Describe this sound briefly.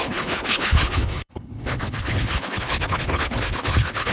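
Stiff-bristled scrub brush scrubbing soapy water over a primed fiberglass boat hull to wash it before the top coat: a faint steady rubbing.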